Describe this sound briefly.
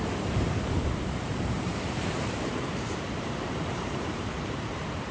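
Ocean surf breaking and washing over a coastal rock platform, a continuous rushing noise.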